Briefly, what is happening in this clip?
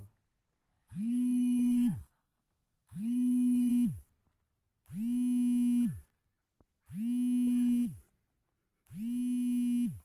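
Mobile phone vibrating with an incoming call.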